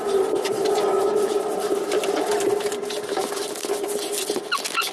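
Scattered light taps and clicks of someone moving about and handling things close by, over a faint steady hum.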